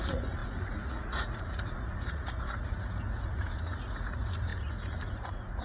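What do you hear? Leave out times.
Steady low outdoor rumble of street ambience.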